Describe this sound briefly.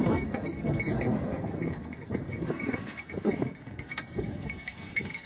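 Draft horses pulling a plow through soil: irregular hoof falls and plow noise, with metal clinking from the harness and plow.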